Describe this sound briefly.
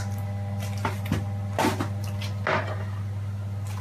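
Scattered drips, splashes and sharp clicks as Cuvier's dwarf caimans seize and handle chicken legs in shallow pool water.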